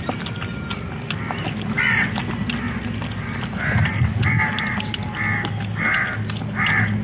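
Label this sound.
animal calls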